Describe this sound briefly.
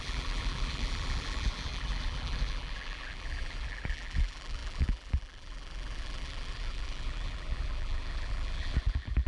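Go-kart engine running at speed on a lap.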